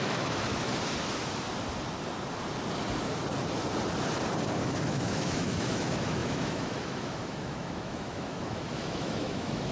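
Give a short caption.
Ocean surf.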